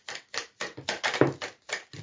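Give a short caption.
Deck of tarot cards being shuffled by hand.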